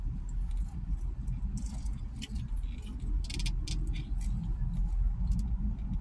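Crinkling and rustling of a paper fast-food sandwich box and wrapper being handled, in short scattered crackles, densest about halfway through, over the steady low hum of the car cabin.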